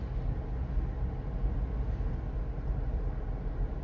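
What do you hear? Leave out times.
Road and engine noise inside a moving car at road speed, a dense rush over a steady low drone.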